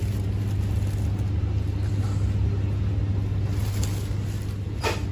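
Steady low electrical hum of shop ambience inside a minimarket, with a faint click about four and a half seconds in.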